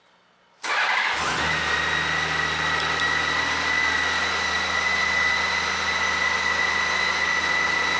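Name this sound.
motorcycle engine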